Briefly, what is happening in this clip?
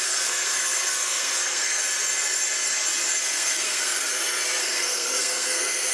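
Bandsaw running and cutting lengthwise through a wooden board: a steady, even sawing sound.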